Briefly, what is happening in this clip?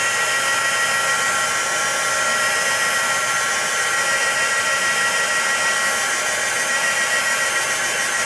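A few light handling clicks.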